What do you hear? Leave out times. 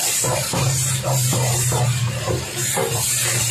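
Wooden spatula stirring and scraping thick chilli sambal around a wok in irregular strokes, with the paste sizzling in its oil; the oil separating out is the sign the sambal is well cooked. A steady low hum runs underneath.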